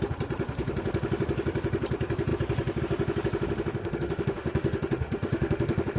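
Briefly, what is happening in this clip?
Engine of a motorized outrigger fishing boat running steadily under way while trolling, a fast, even pulse with no change in speed.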